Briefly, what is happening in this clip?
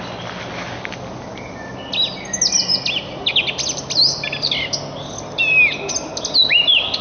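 Eurasian blackcap (Sylvia atricapilla) singing: runs of quick, varied warbling phrases.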